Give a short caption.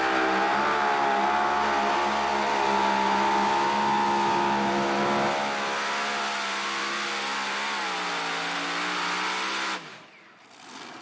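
Super modified pulling tractors' multiple supercharged engines running at full throttle under the load of the pulling sled, their pitch rising and falling as the revs change.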